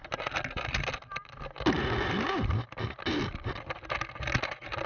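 Small open motorboat under way: wind buffeting and rushing over the microphone, with many sharp knocks as the hull bounces on the waves and people laughing in between.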